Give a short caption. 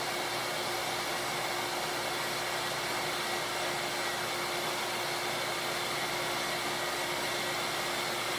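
Benchtop disc sander running steadily while small plastic slider pieces are held against the spinning sanding disc, a constant motor hum under the sanding noise.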